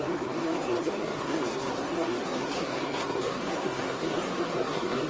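A red Scotch-Brite pad wet with water and degreaser rubbing over painted engine-bay sheet metal, scrubbing out embedded oil stains. A steady mechanical hum runs underneath.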